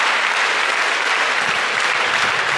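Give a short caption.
Audience applauding steadily: many hands clapping at once in a large hall.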